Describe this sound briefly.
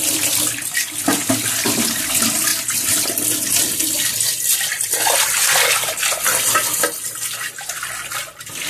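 Kitchen tap running into a stainless steel sink as pots are rinsed under the stream, the water splashing off them.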